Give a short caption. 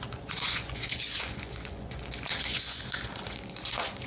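Foil wrapper of a Pokémon TCG booster pack crinkling and being torn open by hand, in irregular crackles with a couple of louder rips.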